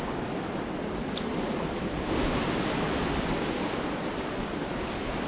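Surf washing onto the beach as a steady rush, with wind on the microphone; the wash swells a little about two seconds in.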